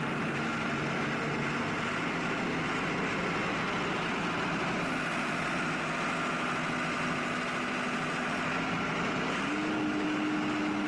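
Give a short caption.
Mahindra 8560 tractor's diesel engine running steadily while the loader hydraulics are worked for a relief-pressure test.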